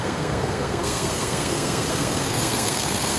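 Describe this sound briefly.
Beef patties sizzling on a hot stone over a campfire: a steady frying hiss that turns brighter and drops back several times.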